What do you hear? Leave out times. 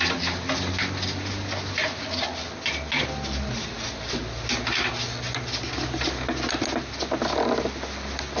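Metal screwdriver clicking and scraping against the metal of an old Elgin sewing machine head as it is worked into a screw on a seized, dirt-clogged mechanism.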